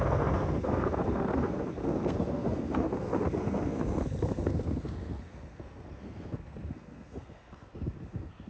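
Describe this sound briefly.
Wind buffeting the microphone in uneven low rumbling gusts.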